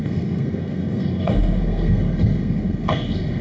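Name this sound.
clicks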